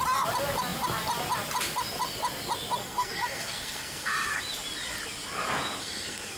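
Chicken clucking: a quick, even run of about four clucks a second that fades away over a few seconds, followed by a few fainter bird calls.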